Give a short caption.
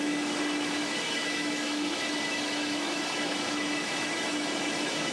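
XPS foam board production line machinery running: board trimming saws, motors and dust extraction making a loud, continuous mechanical whir with a steady hum.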